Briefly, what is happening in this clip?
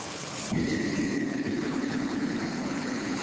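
Wok cooking over a gas burner: a high, hissing sizzle.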